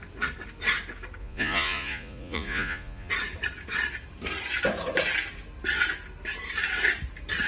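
A metal spoon scraping and clinking against a pan or dish in repeated, irregular strokes, about two a second, as food is stirred or served.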